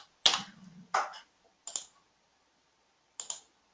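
Computer keyboard keys and mouse buttons clicking as values are entered into a software dialog: a quick cluster of sharp clicks, a pause of about two seconds, then a few more clicks near the end.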